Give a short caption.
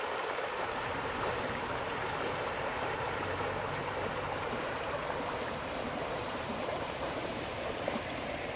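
Shallow creek water rushing steadily over a stony riffle.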